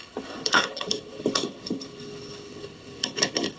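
Metal clicks and scrapes of tongue-and-groove pliers gripping and wrenching the steel cage of a failed ball bearing on a motor shaft, the sharpest click about half a second in and a few more near the end.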